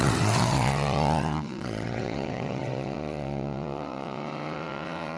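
Several dirt bikes accelerating hard off the line, the engine pitch climbing as they pull away. The sound breaks off abruptly and picks up again twice, about one and a half seconds in and near the end.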